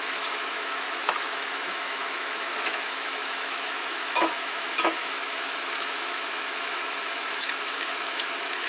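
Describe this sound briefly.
Steady mechanical hum, with a dozen or so short sharp taps and clicks scattered through it as eggs are cracked into a glass measuring cup.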